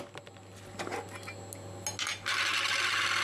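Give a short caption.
Metal twist-off lid of a glass jar being unscrewed and set down.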